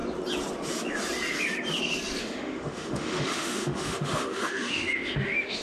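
Cloth rag rubbing over the steel shell of an M42 helmet, wiping off loosened paint stripper, with a few light knocks in the second half. Birds chirp in the background.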